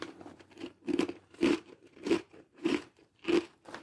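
A person chewing a mouthful of crunchy cheddar snack mix with pretzel pieces: a steady run of about seven crunches, one every half second or so.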